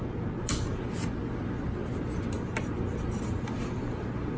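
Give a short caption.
Hands handling a printed circuit board on a work mat.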